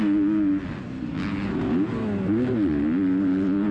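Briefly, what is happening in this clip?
Onboard sound of a 250-class motocross bike engine at race pace, its pitch rising and falling again and again as the throttle is worked and the gears change, over steady rushing noise.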